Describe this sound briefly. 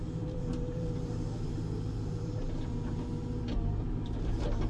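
Caterpillar 432F2 backhoe loader's diesel engine running steadily under load, heard from inside the cab, while the backhoe digs.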